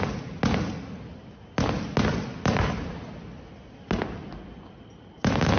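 Aerial firework shells bursting: about eight sharp bangs at uneven intervals, several coming in quick pairs, each trailing off in a long echo.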